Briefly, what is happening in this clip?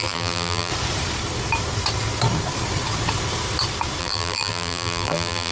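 Broth bubbling at a boil in a pan, with scattered sharp clicks.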